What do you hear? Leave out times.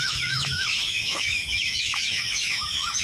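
Many quail calling at once: a dense chorus of short, repeated, overlapping chirps over a steady high hiss.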